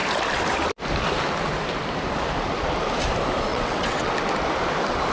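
Steady rushing of a shallow river running over stones, with a brief dropout about a second in.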